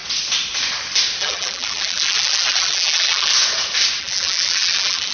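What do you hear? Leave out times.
Crinkling and rustling of a plastic snack-bar wrapper being opened and handled, on and off with short pauses.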